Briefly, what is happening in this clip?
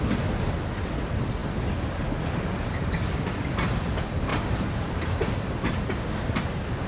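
Freight train of covered hoppers and tank cars rolling past at steady speed.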